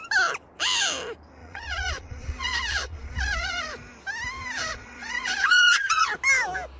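A quick string of high-pitched, squeaky whining calls, each rising and falling in pitch, with the loudest squeal about six seconds in.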